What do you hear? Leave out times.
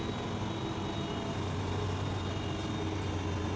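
Demag AC 615 crane's diesel engine running steadily at raised revs while the hydraulics raise the boom.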